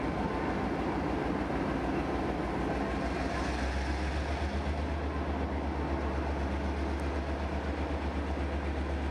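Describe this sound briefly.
Diesel-electric locomotive's engine running as it slowly pulls a passenger train away.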